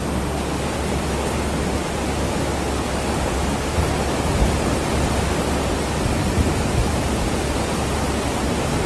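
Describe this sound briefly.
Steady rushing of a river in flood, its brown water running high and fast.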